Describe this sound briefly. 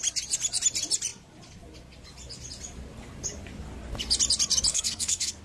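Sogon songbird singing.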